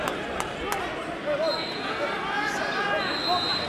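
Voices and chatter in a large, echoing hall, with three sharp knocks in the first second and a thin, steady high tone later.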